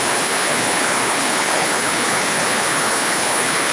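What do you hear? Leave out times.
Waterfall pouring down a sandstone cliff into a pool in a rocky gorge: a steady rush of falling water.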